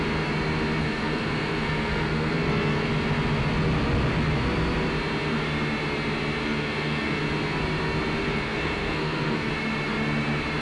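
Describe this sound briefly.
Syma X5C quadcopter's four small motors and propellers whining steadily in flight, loud and close through the drone's onboard camera microphone. Several tones run together, some wavering slightly as the throttle shifts.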